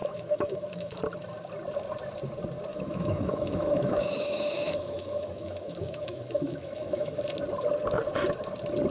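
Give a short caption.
Scuba diver breathing through a regulator underwater.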